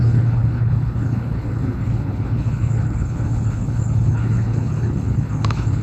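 A steady low rumble runs throughout. Near the end comes a single sharp crack of a cricket bat striking the ball.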